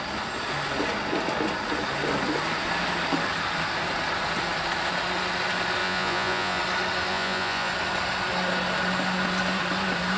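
Commercial countertop blenders running at speed, blending fruit smoothies: a steady whirring rush over a low motor hum whose pitch steps up slightly about two-thirds of the way through.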